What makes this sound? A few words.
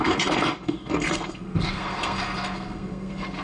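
kitchen utensils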